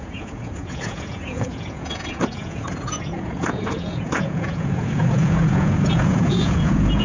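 Sharp snips and clicks of wire-stripping pliers cutting and stripping thin copper motor leads, the two loudest a little under a second apart. A low background rumble rises near the end.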